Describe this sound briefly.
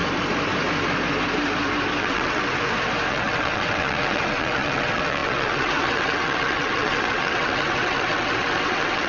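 Duramax V8 turbo-diesel engine idling steadily, heard from underneath the truck, with the transmission running so the new cooler lines are under pressure.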